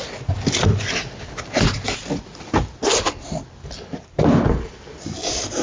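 Irregular rustling, scraping and a few soft knocks of packaging inside a cardboard shipping box as a benchtop centrifuge is dug out of it by hand.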